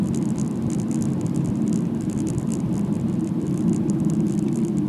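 Steady in-cabin drone of a car being driven on a winding road: engine and tyre noise with a light crackle of small clicks above it.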